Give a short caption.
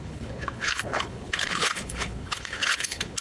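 Close-up handling sounds of restocking a plastic drawer organizer: paper alcohol-pad sachets rustling and crinkling as they are stacked in, and a metal tin and plastic drawers clicking and tapping. The sounds come in irregular bursts with many sharp clicks.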